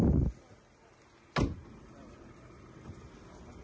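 A car's body being handled: a low, muffled thump right at the start, then a single sharp clunk about one and a half seconds in, typical of a door or bonnet catch.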